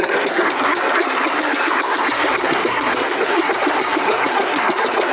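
Early J. I. Case cross-motor tractor's four-cylinder vertical gasoline engine idling steadily, each firing stroke a distinct, even beat several times a second.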